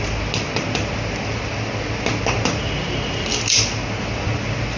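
A handful of short, sharp clicks at irregular moments, the loudest about three-quarters of the way through.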